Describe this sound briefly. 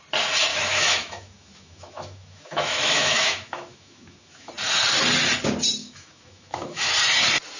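Handmade wooden hand plane run along a shooting board, taking shavings off the edge of a softwood board in several long strokes. Short knocks of the plane and the wood being handled come between the strokes.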